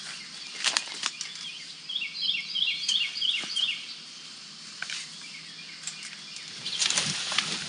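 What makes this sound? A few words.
rustling brush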